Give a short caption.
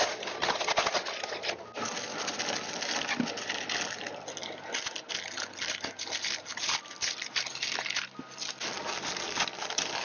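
Plastic wrapping and foam packing crinkling and crackling close to the microphone as they are handled and pulled off, with scrapes and small taps throughout.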